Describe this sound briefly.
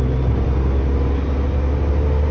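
ADL ALX400 Trident double-decker bus with a Voith automatic gearbox, heard from inside the saloon while driving.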